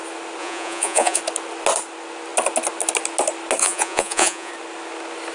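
Typing on a computer keyboard: irregular runs of quick key clicks that stop a little before four and a half seconds in, over a faint steady hum.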